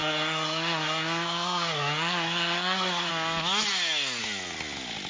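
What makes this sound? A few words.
chainsaw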